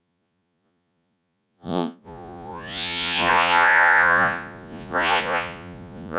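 Cat yowling and screeching in distress: after a brief silence, a short call about two seconds in, then a long rising yowl that breaks into a harsh screech, then two shorter screeches.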